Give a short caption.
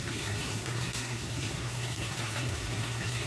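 Flour-dredged chicken breast pieces frying in shallow oil in a nonstick pan.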